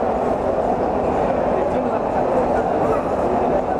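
Steady din of many people talking at once, a loud crowd hubbub with no single voice standing out.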